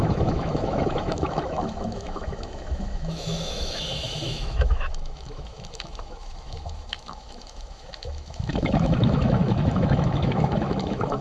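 Scuba diver breathing through a regulator, heard underwater: exhaled bubbles rumble out in two long gushes, each followed by the short hiss of an inhale through the regulator, one about three and a half seconds in and one near the end.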